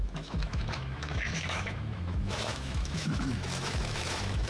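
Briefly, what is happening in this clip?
Paper sandwich wrapper crinkling and rustling in bursts as a wrapped McChicken is picked up and opened.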